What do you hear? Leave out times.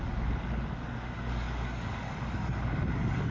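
Case IH Axial-Flow 2388 combine harvester running under load while cutting rye, a steady, dense machine rumble of engine and threshing.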